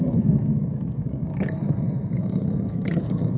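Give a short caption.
Motorcycle engines running as a group of bikes pulls away at low speed, heard from a bike in the line.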